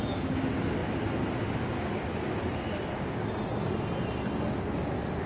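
Steady roadside traffic noise: an even, unbroken rumble and hiss with no single event standing out.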